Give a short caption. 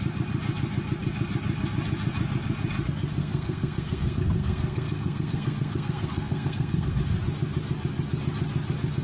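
A small engine running steadily nearby, a regular low pulse repeating quickly throughout.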